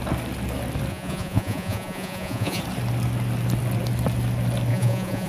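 Chicken pieces sizzling in a metal pan as the sauce cooks down, with a metal spoon clicking and scraping against the pan while stirring. A steady low hum comes in about two and a half seconds in.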